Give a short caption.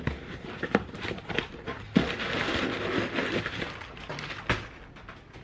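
A cardboard parcel being opened and unpacked by hand: scattered taps, scrapes and knocks of cardboard.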